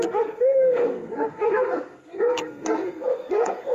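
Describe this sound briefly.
Several Kangal shepherd dogs barking and howling over one another without a break, in an aggressive reaction to a drone overhead.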